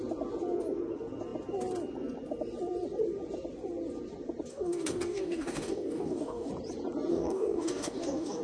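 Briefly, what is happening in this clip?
Several domestic pigeons cooing continuously together, with occasional sharp clicks.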